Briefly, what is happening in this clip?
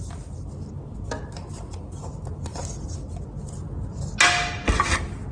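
Hand tools and a metal skid plate being handled against a motorcycle's underside: scattered clinks, scrapes and short metal knocks.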